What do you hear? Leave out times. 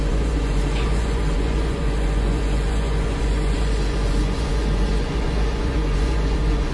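Hitachi Zaxis 210F excavator's diesel engine running steadily as it works a load into a dump truck.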